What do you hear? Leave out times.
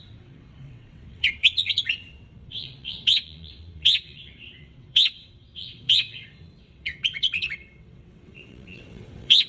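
Red-whiskered bulbul singing.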